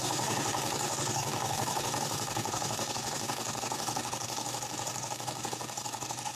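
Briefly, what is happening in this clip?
Markie 1:10 scale live-steam plough engine model running under steam, a steady, rapid, even beat of exhaust and working motion.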